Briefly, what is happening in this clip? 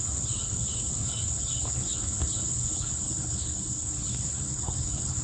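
Insects trilling steadily at a high pitch over a low wind rumble on the microphone.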